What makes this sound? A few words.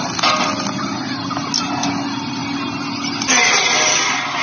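welding arc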